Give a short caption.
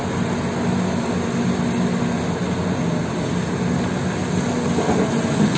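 Heavy diesel engines of a Cat 6030 hydraulic mining shovel and a haul truck running steadily under load as the shovel loads rock, a deep continuous drone with a couple of short knocks.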